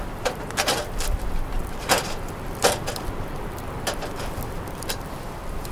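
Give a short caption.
Wood fire crackling under a wire grill, with irregular sharp pops and snaps scattered through, while burger buns are moved about on the grill mesh.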